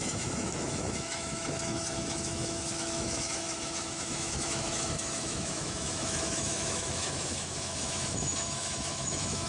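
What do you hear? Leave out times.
New Holland 3550 AL combine harvester running steadily under load while harvesting sunflowers: a continuous machine drone with a few steady held tones.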